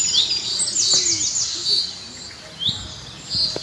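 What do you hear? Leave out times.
Several birds chirping continuously in quick, overlapping high chirps.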